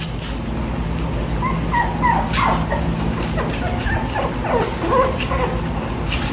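Young puppies whimpering in short, high squeaky cries, many in quick succession from about one and a half seconds in, several falling in pitch, over a steady low hum.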